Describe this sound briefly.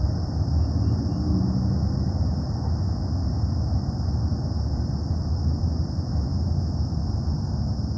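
Steady low industrial rumble and hum from the Casting Solutions plant, with a constant high-pitched hiss above it.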